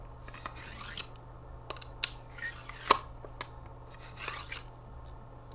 Sound effects > Objects / House appliances
FOLYProp-Blue Snowball Microphone Chopsticks Case, Slide, Open, Close Nicholas Judy TDC
A chopstick case sliding open and closed.
chopstick, Blue-Snowball, case, slide, close, Blue-brand, open, foley